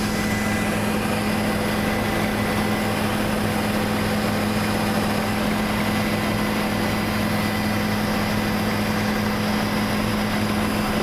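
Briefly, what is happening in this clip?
Helicopter in flight heard from inside the passenger cabin: a steady engine and rotor drone, with a strong low hum and several fainter steady whining tones above it.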